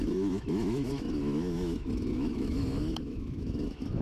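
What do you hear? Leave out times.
Enduro motorcycle engine heard from on the bike, revving up and down over and over as it rides across rough ground, with occasional sharp knocks.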